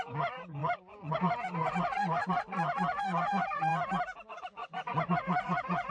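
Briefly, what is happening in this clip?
Hunters' Canada goose calls blown hard and fast, a steady run of honks and clucks from several callers at once, working a flock over the decoys.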